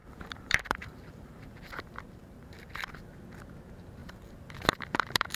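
Irregular crackles, clicks and rustles close to the microphone. The sharpest snaps come just after the start and in a cluster about four and a half seconds in.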